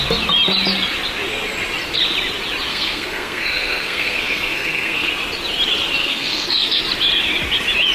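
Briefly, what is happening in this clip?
Many birds chirping together in a dense chorus of short, overlapping calls.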